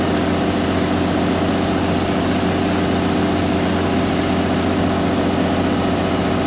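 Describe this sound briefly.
Large diesel engine of an open-frame 380 kVA generator set running steadily at close range.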